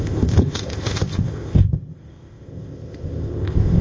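2x2 puzzle cube being turned fast by hand, a rapid run of small plastic clicks, ending about one and a half seconds in with one loud thump as the solved cube is set down and the timer stopped; a hall murmur follows.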